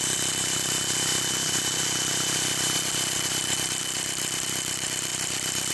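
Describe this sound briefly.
Echo1 M134 airsoft mini-gun firing continuously on its electric motor: a steady, unbroken mechanical buzz with a thin high whine over it.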